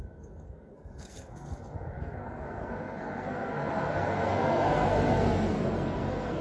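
A vehicle passing by, its road and engine noise growing louder over several seconds to a peak near the end, then starting to fade.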